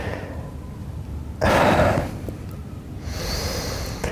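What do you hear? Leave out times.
A man breathing heavily and sighing in distress.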